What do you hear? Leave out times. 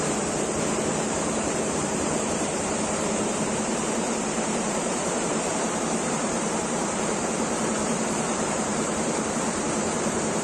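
Richpeace computerized quilting machine running steadily: a continuous, even mechanical noise with a low hum that holds unchanged throughout.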